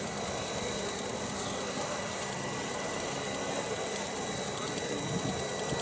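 Pratt & Whitney PT6A turboprop engine of an Air Tractor AT-802 heard from a distance on final approach: a faint, steady drone with a thin, high, steady whine over it.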